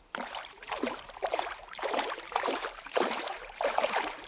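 Hooked rainbow trout splashing and thrashing at the water's surface, a run of loud irregular splashes.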